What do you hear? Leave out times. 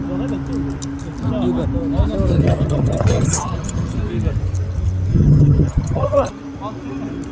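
Players' shouts and calls during a small-sided football match on artificial turf, with scattered sharp knocks of the ball being kicked.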